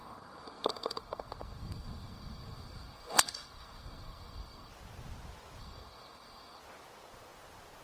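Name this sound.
golf putt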